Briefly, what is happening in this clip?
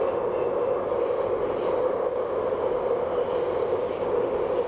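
Hong Kong MTR subway train running steadily, heard from inside the carriage. An even, loud rushing rumble with a strong midrange hum.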